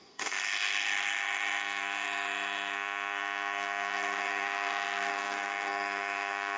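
AC TIG welding arc on aluminum. After a faint hiss, the arc strikes about half a second in and then buzzes steadily and harshly during a continuous weld run, with filler rod dabbed into the puddle.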